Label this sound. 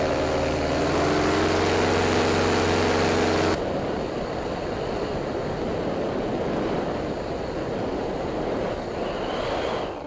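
paramotor engine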